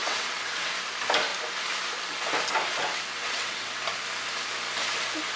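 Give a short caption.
A spoon stirring and knocking inside a stainless-steel pot, giving a few sharp metal clinks over a steady hiss.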